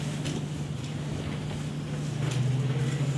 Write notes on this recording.
Sense of Place Audio for Audio Documentary Class